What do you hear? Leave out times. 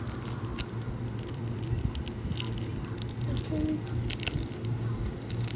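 Light, scattered taps and rustles of handling as makeup brushes and their cardboard box are picked up and set down, over a faint steady hum.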